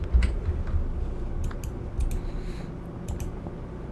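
A scattering of faint, irregular clicks from a computer mouse and keyboard as a URL is pasted into a web form.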